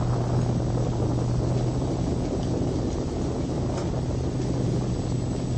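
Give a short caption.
Deep, continuous rumble of an atomic bomb explosion.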